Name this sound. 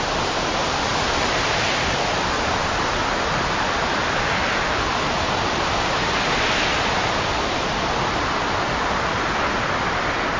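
wind and sea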